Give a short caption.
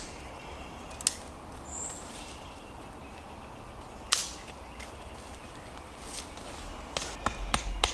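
Sharp knocks of something being struck: a few single knocks.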